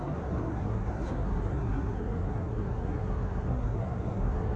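A steady, loud low rumble and rush of outdoor noise, with one faint click about a second in.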